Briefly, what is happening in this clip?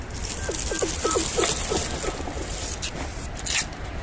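Plastic cling film crinkling and crackling as its loose end is picked free from the roll.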